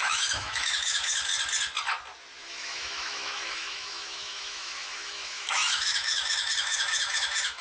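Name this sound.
ATV engine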